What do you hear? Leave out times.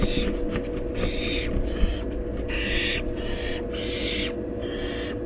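Barn owls in a nest box making rasping hiss calls.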